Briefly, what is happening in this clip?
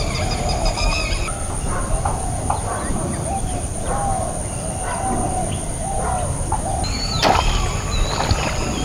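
Rural outdoor ambience: birds calling and chirping over a steady high-pitched drone, typical of insects in tropical vegetation.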